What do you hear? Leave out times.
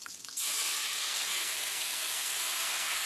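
Lemon juice sizzling in a hot stainless steel skillet.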